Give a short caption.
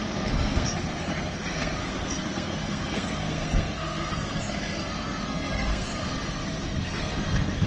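Diesel engines of a Caterpillar crawler dozer and a smooth-drum road roller running steadily under work.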